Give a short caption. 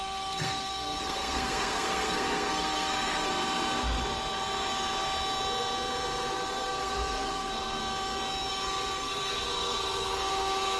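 Peerless VB-1820XL vertical band saw running.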